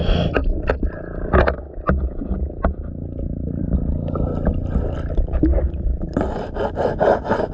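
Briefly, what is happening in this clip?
Underwater, a hand scraper scratching and clicking against a barnacle-fouled slotted intake strainer on a boat's hull.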